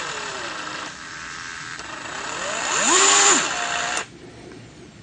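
DeWalt DCF682 8V gyroscopic screwdriver's motor and gearbox whining as the tool is twisted: the whine winds down in the first second, then about two and a half seconds in rises in pitch, holds briefly and falls away as the tool returns to neutral and stops.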